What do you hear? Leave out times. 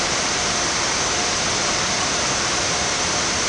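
Steady hiss of a Boeing 787-8 flight deck as the airliner taxis onto the runway and lines up with its engines at idle, with faint steady whine tones running through it.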